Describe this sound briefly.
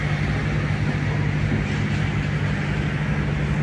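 Scania S 580's V8 diesel engine idling steadily, an even low hum.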